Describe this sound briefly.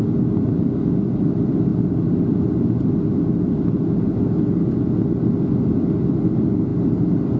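Steady cabin noise inside a Boeing 737-700 on descent: its CFM56-7B turbofan engines and the rush of air over the fuselage make an even low roar with a steady hum, unchanging throughout.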